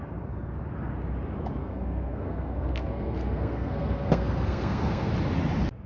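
Outdoor road-traffic rumble that grows louder, with a few light clicks, cutting off abruptly near the end.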